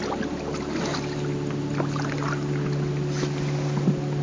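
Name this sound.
boat handling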